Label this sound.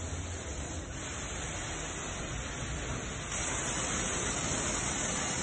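pressure washer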